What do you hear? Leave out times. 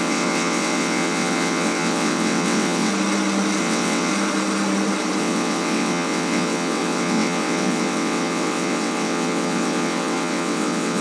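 Metal lathe running with a steady hum while a clamp-style knurling tool's wheels roll against the turning workpiece, knurling it.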